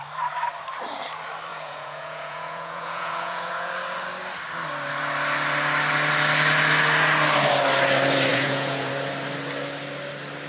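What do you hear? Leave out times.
Rally car coming up the stage at speed.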